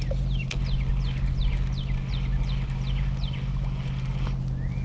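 A baitcasting reel gives one sharp click under a second in, then a bird calls a run of short falling whistles, about three a second, over a steady low hum.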